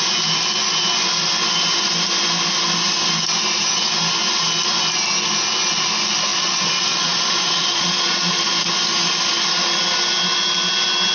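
KitchenAid stand mixer running its food grinder attachment, a steady motor hum as the auger grinds chunks of beef. There is one sharp click about three and a half seconds in.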